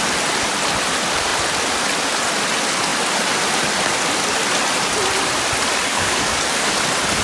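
Muddy floodwater from heavy rain rushing down a narrow lane as a torrent, a steady, unbroken rush of water.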